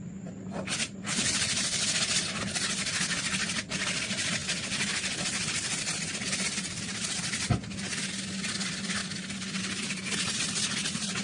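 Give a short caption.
Wooden rifle stock hand-sanded with a folded pad.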